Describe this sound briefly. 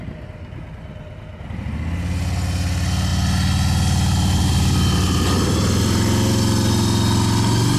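Harley-Davidson bagger's V-twin engine starts and idles.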